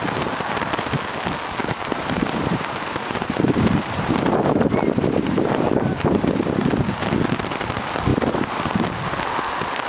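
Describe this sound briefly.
Steady wind rumble and buffeting on an outdoor camera microphone, with faint shouts from the pitch coming through now and then.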